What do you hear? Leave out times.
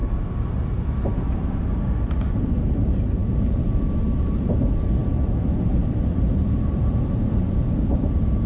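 Road noise inside a pickup truck's cabin at highway speed.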